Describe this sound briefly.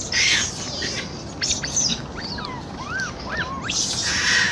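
Wild birds chirping.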